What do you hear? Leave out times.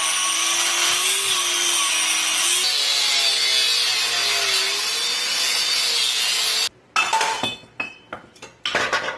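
Angle grinder cutting through a steel bracket, its motor pitch wavering as it comes under load.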